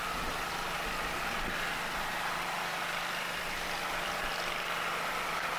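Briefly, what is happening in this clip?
Steam whistle of a Beyer-Peacock 2-4-0T tank locomotive.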